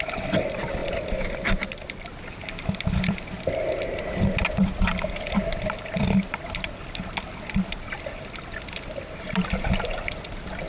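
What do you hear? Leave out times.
Muffled water sloshing and gurgling heard with the microphone underwater, broken by irregular clicks and knocks.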